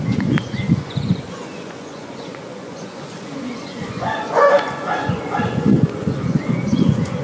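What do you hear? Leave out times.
A dog barking in a few short bouts.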